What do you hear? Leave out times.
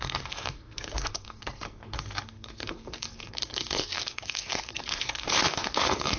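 Plastic wrapping and foil trading card packs crinkling and tearing in irregular bursts as a cardboard card box is unwrapped and opened and a pack is torn open by hand.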